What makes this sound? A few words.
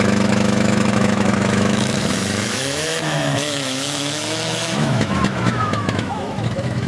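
car engine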